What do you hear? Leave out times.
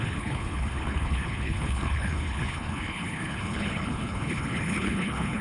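Wind rushing and buffeting over a paraglider pilot's camera microphone in flight.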